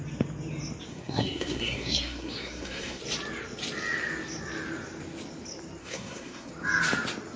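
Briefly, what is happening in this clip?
Bird calls.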